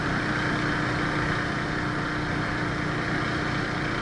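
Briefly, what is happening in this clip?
Pressure washer's gasoline engine running steadily.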